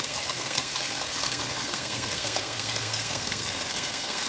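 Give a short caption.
Stainless wire whisk stirring a thin sauce in a ceramic bowl, the wires ticking lightly and often against the bowl over a steady hiss.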